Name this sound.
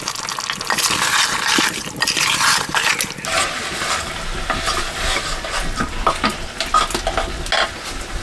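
stirring spoon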